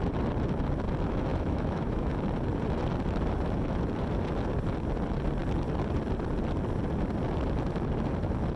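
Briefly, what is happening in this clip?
Steady wind noise buffeting the microphone, mixed with the road noise of a moving vehicle, with no let-up.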